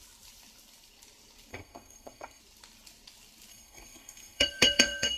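Sliced bell peppers and onions sizzling faintly in a frying pan as they are stirred, with a few light taps. About three-quarters of the way through, a quick run of sharp metallic clinks that ring: the stirring utensil knocking against the pan.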